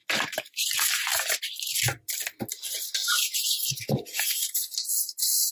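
Polymer banknotes and a clear plastic binder pocket rustling and crinkling as the notes are slid in, pulled out and fanned by hand. A few soft knocks come through.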